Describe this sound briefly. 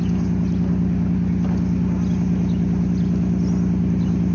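Steady, loud low machinery drone, a constant hum like running engines or generators.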